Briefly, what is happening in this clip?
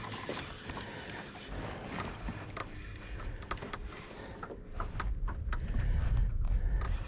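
Wind and water noise around a fishing boat as a fish is reeled in on a baitcasting reel.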